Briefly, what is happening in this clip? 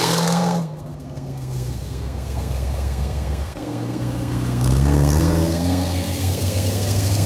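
Cars pulling away past one after another, each engine revving up hard and its pitch climbing through the gears. About half a dozen loud passes follow each other with short dips in between.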